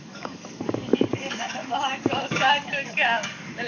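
Ponies' hooves knocking in irregular steps in the first half, then a voice calling out across the arena in the second half.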